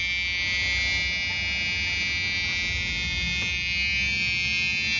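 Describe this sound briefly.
Key-in-ignition warning buzzer of a 1978 Chevrolet Nova buzzing steadily with the keys in the ignition and the driver's door open.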